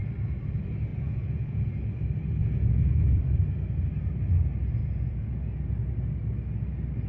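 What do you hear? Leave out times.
Steady low rumble of a bus on the move, heard from inside: engine and road noise with a faint steady whine.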